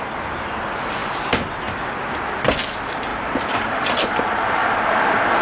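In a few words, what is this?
traffic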